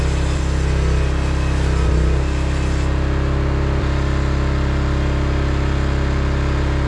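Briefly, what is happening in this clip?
Circular saw running and cutting ZIP sheathing panels.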